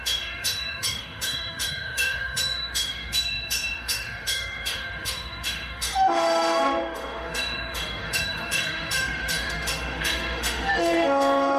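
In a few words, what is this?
freight train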